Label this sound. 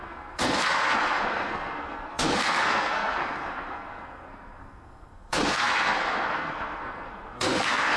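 rifle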